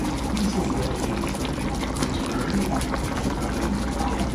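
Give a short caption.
Covered pot of curry chicken back simmering on the stove, a steady quiet bubbling with faint small pops.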